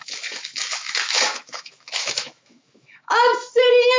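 Hockey cards and plastic card holders being handled: a longer rustling, sliding burst followed by a shorter one a second or so later.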